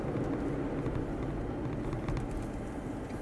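Steady engine and road noise inside a moving car's cabin, with a couple of faint ticks about halfway through.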